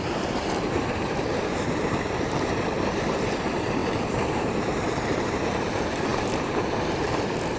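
Steady rush of water pouring out of a spillway outlet and churning into the pool below.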